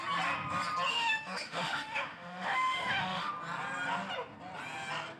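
A flock of white domestic geese honking, many calls overlapping one another without a break.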